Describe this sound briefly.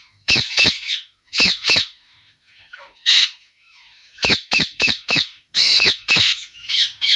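Indian ringneck parakeets squawking.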